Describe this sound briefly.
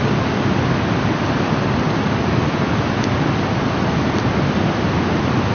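Small campfire of sticks crackling, with a few sharp pops.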